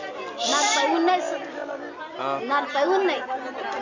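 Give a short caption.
A woman speaking, with other voices chattering around her.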